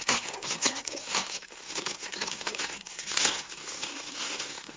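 Clear plastic parts bag crinkling and rustling in irregular crackles as it is handled and opened to take out a new piston kit, dying down near the end.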